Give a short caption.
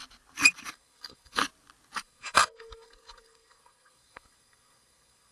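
Sharp knocks and taps on an action camera's waterproof housing with a little splashing of pool water.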